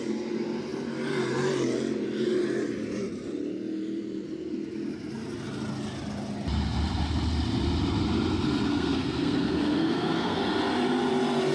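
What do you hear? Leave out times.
Dirt late model race cars' V8 engines running at racing speed around a dirt oval as the pack passes.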